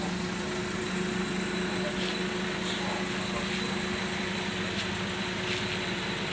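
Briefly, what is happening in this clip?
An engine running steadily at an even speed, a constant unchanging hum.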